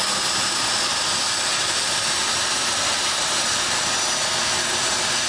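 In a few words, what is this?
helicopter engine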